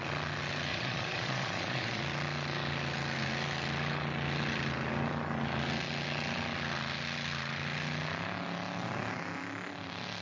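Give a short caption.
Modified mud truck engines running hard and revving as the trucks churn through deep mud.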